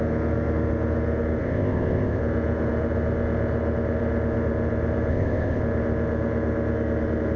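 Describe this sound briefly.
Paramotor engine and propeller running steadily in flight.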